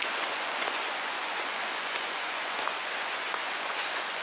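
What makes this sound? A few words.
waterfall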